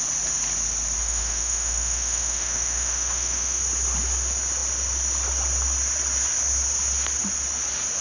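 A shallow forest stream flowing over rocks, with a steady, high-pitched insect drone above it throughout.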